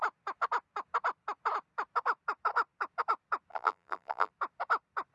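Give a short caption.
Chukar partridge calling.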